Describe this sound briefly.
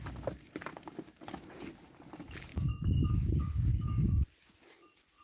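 Flock of sheep walking along a concrete channel, many hooves clattering in quick, irregular clicks.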